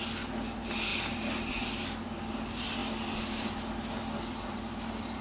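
A deshedding brush drawn again and again through a cat's thick coat, each stroke a short scratchy rub as it pulls out loose undercoat. A steady low hum runs underneath.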